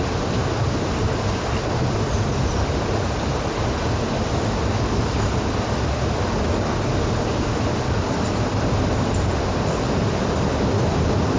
Recorded with Zoom H5. Placed just off a walking path.
There is a bird singing a few songs and some other animal making some 'wood knocking' type of sound.
Distant traffic, train and power plant sounds.
Dresden, Germany, August 2018